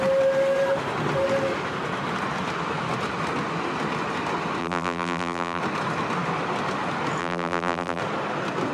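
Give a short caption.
A miniature steam train approaches and passes close by on curved track: the locomotive and wheels grow steadily louder, the carriages clatter past at their loudest.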